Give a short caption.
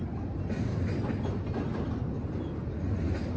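A freight train rolling past at trackside: a steady heavy noise of cars and wheels on the rails, with repeated clicks as the wheels cross rail joints.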